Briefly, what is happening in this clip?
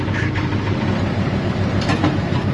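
Truck engine idling steadily, with a couple of sharp clicks or knocks late on.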